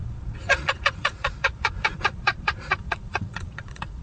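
Stifled, breathy laughter in quick rhythmic pulses, about five a second, starting just under a second in and trailing off. A low steady rumble lies underneath.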